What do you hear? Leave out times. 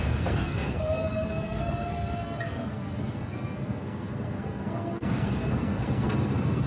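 R142 subway trains on elevated steel track.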